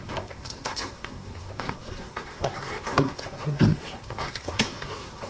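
Irregular clicks, knocks and clatter of hand tools and metal parts being handled during an engine teardown, with a few short squeaks, over a steady low hum.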